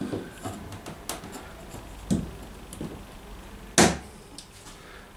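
Pliers working a copper boat nail: a few small clicks and a soft knock, then one sharp snap about four seconds in as the jaws cut through the nail.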